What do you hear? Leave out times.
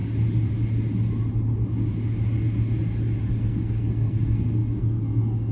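Steady low hum and rumble inside an airliner cabin as the plane taxis with its engines running.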